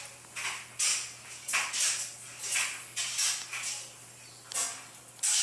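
A cat drinking by dipping its paw into a water bowl and licking the water off it: a run of short, wet licks and small splashes at an irregular pace of about two a second.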